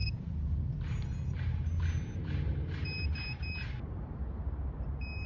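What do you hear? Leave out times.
Startup beeps from the freshly powered iFlight ProTek25 cinewhoop on a 4S LiPo.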